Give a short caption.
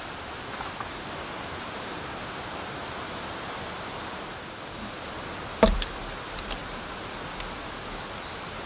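Steady hiss of rain, with sharp clicks and knocks from a folding backpacking table's metal frame and slatted top being put together.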